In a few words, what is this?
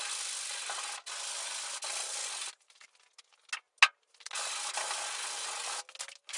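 sanding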